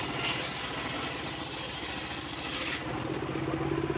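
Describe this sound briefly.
Single-cylinder stationary diesel engine running steadily, driving a large circular saw on a homemade sawbench.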